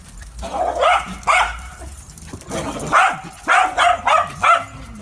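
A small dog barking: two barks about a second in, then a quick run of five barks about three seconds in.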